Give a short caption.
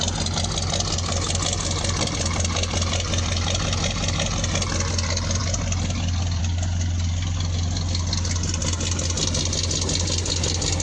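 Ford 302 small-block V8 in a 1972 F100 pickup, running steadily.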